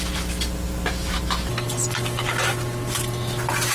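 Small clicks and taps of items being handled on a tabletop, with a short louder rustle near the end.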